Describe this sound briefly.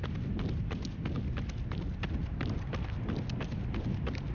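Running footsteps of Nike Vaporfly Next% 2 racing shoes striking pavement in a quick, even rhythm.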